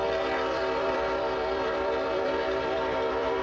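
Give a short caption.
Multi-chime horn of EMD GP9 diesel locomotive 222 sounding the grade-crossing signal as it approaches the crossing: two long blasts, one short and one long. The locomotive's diesel engine runs underneath.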